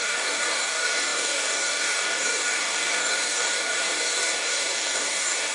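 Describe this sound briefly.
Craft heat gun running steadily on high: a constant hiss of blown air with a thin, unchanging whine over it.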